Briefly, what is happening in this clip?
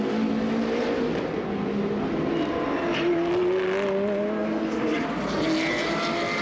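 High-performance sports car engines running hard on a race circuit, several at once, their pitches rising and falling as they accelerate and lift off.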